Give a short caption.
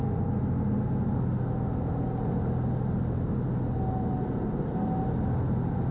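Canal express boat's diesel engine running steadily at cruising speed: a loud low drone with a faint thin whine above it, and water rushing past the hull.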